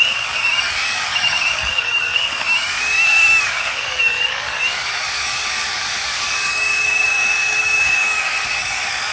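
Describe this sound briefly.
Ryobi 18V One+ HP brushless mud mixer running steadily, its paddle churning a bucket of concrete mix. The motor gives a steady high whine whose pitch wavers slightly as it works through the mix.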